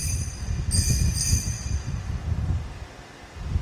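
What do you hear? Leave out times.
Altar bells rung at the elevation of the consecrated host.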